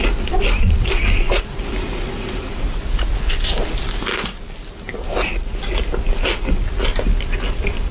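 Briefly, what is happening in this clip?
Close-miked eating sounds of a double cheeseburger being bitten and chewed: soft bites into the bun and wet chewing, with many small mouth clicks and smacks.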